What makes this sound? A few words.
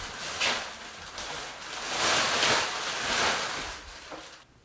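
plastic wrap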